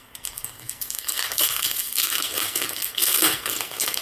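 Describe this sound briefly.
A crinkly plastic-foil wrapper of a 2016 Bowman baseball card pack being torn open and crumpled in the hands.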